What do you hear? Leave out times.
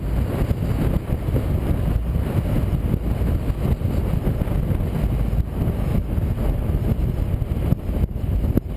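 Heads-and-cam LS1 V8 in a Pontiac GTO through a 3-inch true dual exhaust with an H-pipe and Borla Pro XS mufflers, heard from outside the moving car. For about the first two-thirds it drones at cruise under heavy wind rush on the microphone.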